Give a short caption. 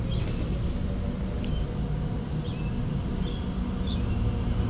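City bus engines: a Volvo B8RLE diesel bus running as it drives slowly past.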